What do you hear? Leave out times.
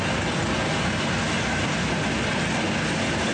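2TE10M twin-section diesel locomotive running under load as it hauls a train of tank cars past, its 10D100 two-stroke opposed-piston diesels making a loud, steady drone.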